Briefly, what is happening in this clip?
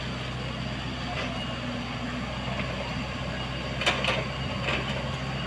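Komatsu PC75UU mini excavator's diesel engine running steadily at work, digging soil.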